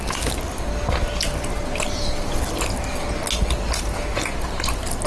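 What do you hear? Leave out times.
A person chewing and biting food close to the microphone, with many small sharp clicks of mouth and fingers as rice and curry are eaten by hand from a steel plate.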